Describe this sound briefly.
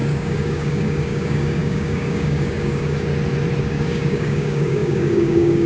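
Cabin noise inside a Boeing 787: a steady low hum from the Rolls-Royce Trent 1000 engines and airframe.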